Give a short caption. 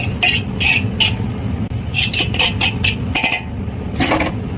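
Metal spatula scraping and clanking against a wok while stir-frying.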